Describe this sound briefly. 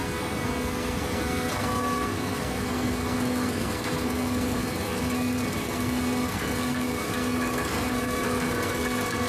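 Horizontal hydraulic baler running: a steady machine hum with constant whining tones.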